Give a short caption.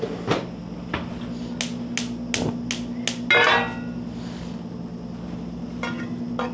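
Kitchen handling sounds.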